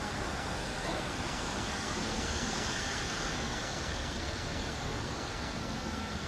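Steady road traffic noise, swelling slightly near the middle as a vehicle goes past.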